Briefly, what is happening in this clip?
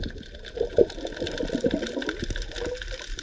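Underwater sound picked up by a submerged camera.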